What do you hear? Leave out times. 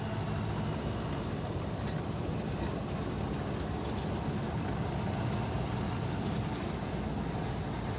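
Steady low rumble of a car driving on an unpaved gravel road, engine and tyre noise heard from inside the cabin.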